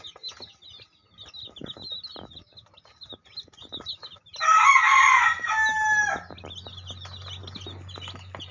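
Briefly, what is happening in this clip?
Week-old native chicks peeping without pause, a dense run of short high cheeps.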